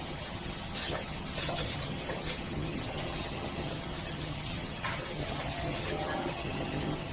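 A cricket's steady high-pitched trill with a fast, regular pulse, over faint rustles and a few light clicks of hands undoing a wet muslin cloth bundle on a steel strainer.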